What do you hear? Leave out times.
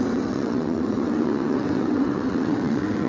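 A pack of BriSCA F1 stock cars' V8 engines running hard around the oval. They make a continuous loud drone, and its pitch keeps rising and falling as the cars lift and accelerate through the bends.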